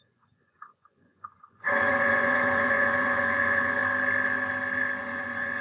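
Cricut Explore Air 2 cutting machine running with a steady, multi-toned motor hum as it connects, starting about one and a half seconds in and cutting off abruptly, after a few faint clicks.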